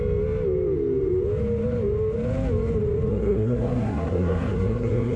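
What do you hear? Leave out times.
FPV quadcopter's electric motors whining in flight, the pitch wavering up and down with the throttle, over wind rumble on the onboard microphone.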